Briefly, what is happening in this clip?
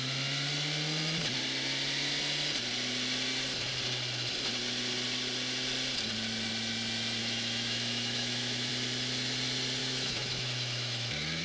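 BMW S1000XR's inline-four engine under way, pulling up through the gears with a stepped rising pitch and short breaks at each shift.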